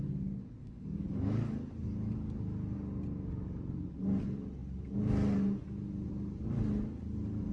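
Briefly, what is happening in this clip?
Dodge Charger R/T's 5.7-litre Hemi V8 running at low speed.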